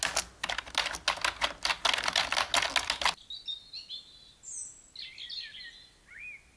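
Fast typing on a computer keyboard, a dense run of key clicks that stops abruptly about three and a half seconds in. After that, faint bird chirps.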